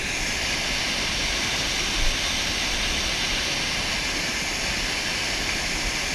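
Steady rushing hiss of water pouring over a concrete dam spillway into the river, with one brief thump about two seconds in.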